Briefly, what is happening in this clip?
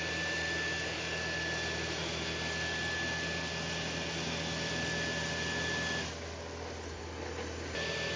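Dyson 360 Vis Nav robot vacuum running across a hard floor in auto mode, which ramps up suction when it senses heavy dirt. Its motor gives a steady high-pitched whine over a low hum.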